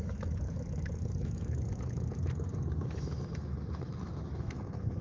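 Steady low rumble of wind and rolling on a phone microphone while riding a bicycle along a paved path, with scattered light clicks.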